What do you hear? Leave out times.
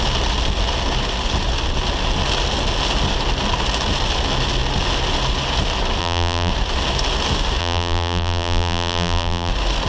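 Heavy rain falling on a car's roof and windscreen, heard from inside the cabin, over the steady low rumble of the engine and tyres on a wet road.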